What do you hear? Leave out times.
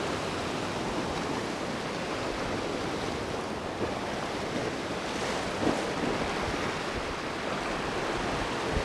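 Sea surf breaking and washing over shoreline rocks in slow surges, with wind buffeting the microphone.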